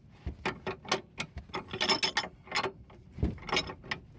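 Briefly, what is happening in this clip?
Pipe wrench turning out a seized lower control arm bolt on a Honda Accord a partial turn at a time.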